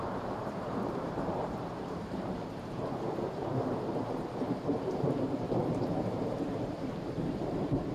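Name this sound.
thunder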